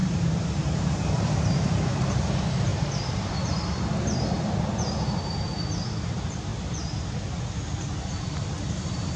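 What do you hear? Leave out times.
Outdoor ambience.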